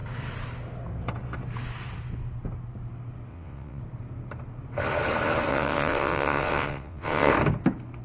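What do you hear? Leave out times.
Milwaukee cordless ratchet running a battery hold-down bolt down.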